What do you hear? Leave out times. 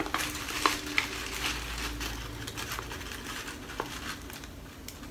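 Tissue paper and a small paper gift bag rustling and crinkling faintly as the bag is unpacked, with a few short sharp crinkles.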